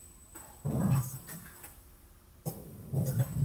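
Mostly quiet room tone, broken twice by a short low hum of a man's voice, a hesitant 'hmm', about a second in and again near the end.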